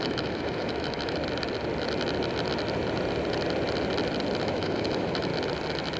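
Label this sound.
motorcycle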